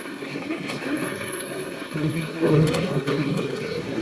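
Diesel engines of an excavator and a tractor running steadily, with a louder, rougher stretch about two and a half seconds in.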